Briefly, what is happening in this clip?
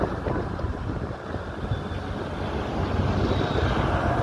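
Wind buffeting the phone's microphone: a rushing rumble that swells and eases in gusts.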